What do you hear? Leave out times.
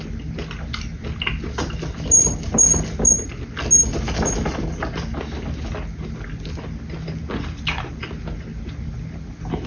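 A steak knife saws back and forth through the charred crust of a thick bone-in cowboy ribeye on a wooden cutting board.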